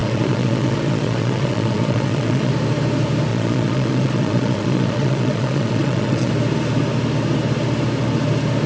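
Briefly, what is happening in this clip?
Vehicle engine running steadily at low trail-crawling speed, heard from inside the cab as a steady low drone.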